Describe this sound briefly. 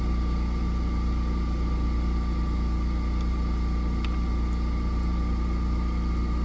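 Steady mechanical drone of a running motor: an even low hum with a couple of thin, steady whining tones above it, unchanging throughout.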